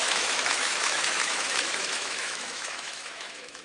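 Studio audience applauding, the clapping dying away gradually to near quiet.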